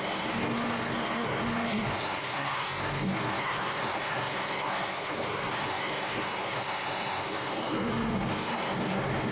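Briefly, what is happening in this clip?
Märklin model diesel locomotive running along the track.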